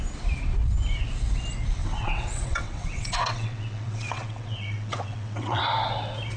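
Birds chirping in short repeated notes in the background, with several sharp clicks and knocks from handling the fish gear and a burst of low wind rumble on the microphone about half a second in.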